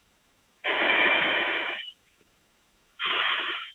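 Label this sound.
breathing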